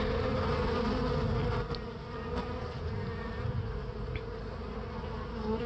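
Honey bees buzzing in a steady hum at a hive entrance crowded with robber bees; the buzzing and flying activity are a sign of a hive being robbed. The hum drops in level about two seconds in.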